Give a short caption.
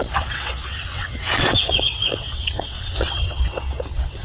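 Steady high-pitched drone of insects in the forest, with scattered faint ticks and rustles of footsteps on leaf litter and a couple of brief chirps.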